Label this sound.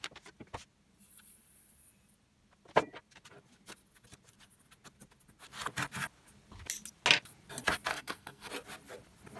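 spoon and bowl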